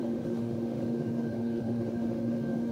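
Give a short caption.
Steady low background hum with a faint high tone held throughout.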